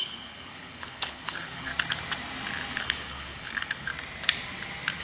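Small plastic clicks and taps from handling a pocket router/power bank's plastic casing while its back cover is worked off, with a louder scraping rustle near the end.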